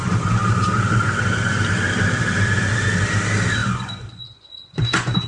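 Monsieur Cuisine food processor's chopping blade running at speed 6 for about five seconds, cutting feta and sun-dried tomatoes: a steady motor whine that rises in pitch as it runs, then winds down about four seconds in. A couple of sharp knocks follow near the end.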